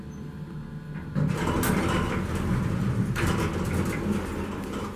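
Otis hydraulic elevator cab in motion: a low steady hum, then a louder rumbling and rattling noise that sets in suddenly about a second in. The rider says it does not sound very good.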